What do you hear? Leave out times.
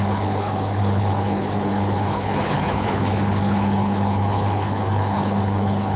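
Electric drive motor of a retractable fabric pergola roof running with a steady low hum.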